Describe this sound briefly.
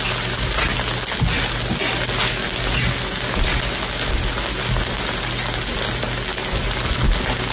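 Sliced beef frying in a hot cast-iron wok: a steady sizzle with scattered small pops of spattering fat.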